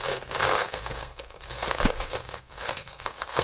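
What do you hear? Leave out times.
Clear plastic stretch wrap around a cardboard box being cut with a utility knife and pulled off by hand, crinkling and crackling with many irregular sharp snaps.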